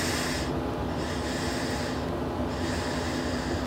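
A tobacco pipe being puffed: three soft, breathy draws and puffs of air through the pipe, each just under a second long, with short gaps between them.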